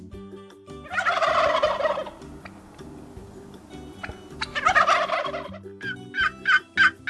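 Turkey gobbling twice, each a rattling call about a second long, then a quick run of short calls, about three a second, near the end.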